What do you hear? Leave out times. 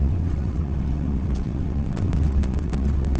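Ford Transit campervan driving on a snowy road, heard from inside the cab: a steady low rumble of engine and tyres.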